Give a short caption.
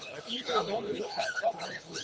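Labrador puppies whining with short, high cries that rise and fall, over the chatter of voices.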